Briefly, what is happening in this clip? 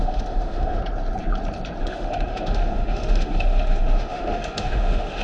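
Underwater ambience as picked up by a camera submerged on a rocky reef: a steady hiss and low rumble with dense, irregular crackling clicks throughout.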